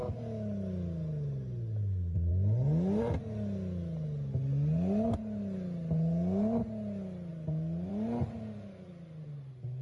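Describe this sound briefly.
Kia Stinger's engine revved again and again through a cat-back exhaust with Sirrush high-flow mufflers: about a dozen quick blips, each rising in pitch and falling back. A few sharp cracks are heard among the revs.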